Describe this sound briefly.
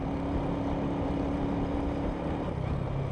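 Small motor scooter's engine running steadily while riding along a road, under a steady rushing noise of wind and road.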